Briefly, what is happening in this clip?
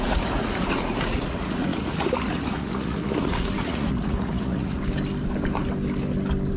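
Water lapping and trickling against a fishing kayak's hull over a steady low hum.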